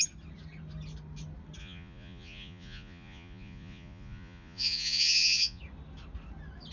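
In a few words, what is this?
lovebird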